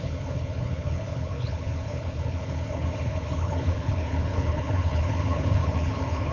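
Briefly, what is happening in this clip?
GE ES43BBi diesel-electric locomotive approaching and passing at the head of a freight train.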